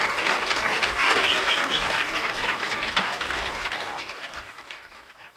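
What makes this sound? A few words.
audience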